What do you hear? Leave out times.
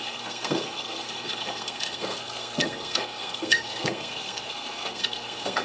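Miele W3033 front-loading washing machine filling, water spraying steadily into the turning drum, with irregular splashes and knocks as the wet laundry shifts.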